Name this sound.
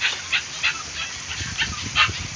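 animal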